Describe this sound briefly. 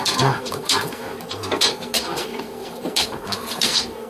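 A Jack Russell–Shih Tzu mix puppy and a Golden Retriever–Husky mix dog play-fighting: short yips and dog noises over quick scuffling and clicks on a wooden floor.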